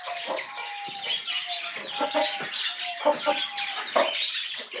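Chickens clucking, a string of short calls repeated through the whole stretch, with small cage birds chirping high in the background.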